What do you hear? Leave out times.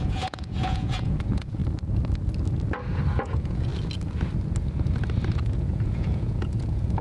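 Fresh wasabi root being rubbed on a metal grater in a stainless bowl, a scratchy rasping.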